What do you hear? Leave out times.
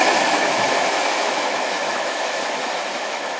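Passenger coaches of a steam-hauled train running past at speed, their wheels clattering over the rails.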